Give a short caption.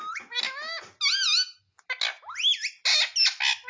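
Indian ringneck parakeet calling close up: a run of short calls that swoop up and down in pitch, mixed with quick trains of clicks.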